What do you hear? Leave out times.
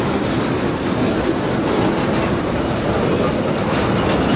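Train's railcars rolling steadily past, a continuous rumble with the clickety-clack of steel wheels over the rail joints and some wheel squeal.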